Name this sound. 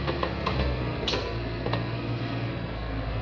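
wheel loader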